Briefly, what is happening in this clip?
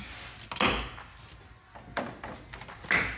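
Hand tools and metal parts knocking and clicking in a car's engine bay while bolts are removed one by one.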